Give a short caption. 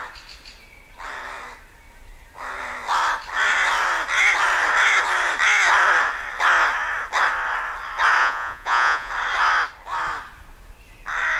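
A flock of rooks cawing, many calls overlapping.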